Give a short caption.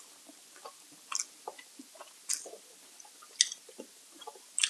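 A person chewing food, with irregular wet mouth clicks and smacks.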